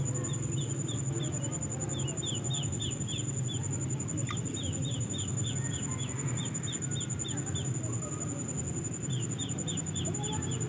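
A bird calling in runs of short, quick falling notes, about three a second, with pauses between the runs, over a steady high-pitched insect drone and a low rumble. One sharp click about four and a half seconds in.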